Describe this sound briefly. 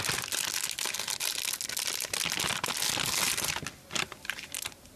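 Plastic surprise-bag packaging crinkling and rustling as it is handled and torn open, in bursts with a few short pauses.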